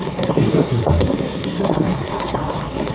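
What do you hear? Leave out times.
Brazing torch flame hissing steadily while it heats a copper distributor tube on an air handler coil to braze a refrigerant leak. A few small clicks.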